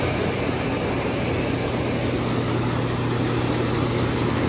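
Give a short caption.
Standard combine harvester's engine running steadily with a low drone.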